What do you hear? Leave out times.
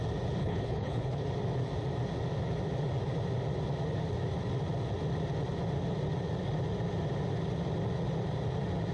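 Waste oil burner running steadily under a pan of water at a rolling boil: a loud, even rush of flame that does not change.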